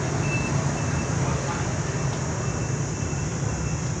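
A steady low hum with a hiss of outdoor background noise, and faint short high-pitched beeps coming and going.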